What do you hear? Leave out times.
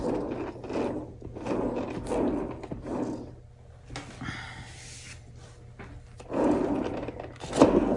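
Plastic swipe tool dragged through wet acrylic paint on a canvas.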